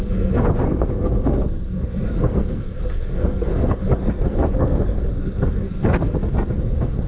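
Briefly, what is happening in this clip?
Strong wind buffeting the microphone as a steady low rumble, with scattered irregular knocks.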